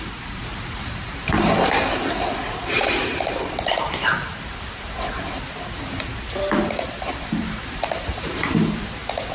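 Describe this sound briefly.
Laptop keyboard typing and computer mouse clicks: irregular, quiet taps and clicks.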